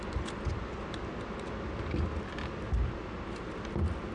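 Plastic gauge units clicking and knocking as they are lined up and pushed onto their pins in a Ford truck instrument cluster housing: a few faint ticks, then sharper taps about one and a half, two and a half and three and a half seconds in, over a steady low hum.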